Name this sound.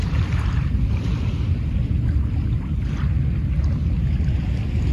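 waves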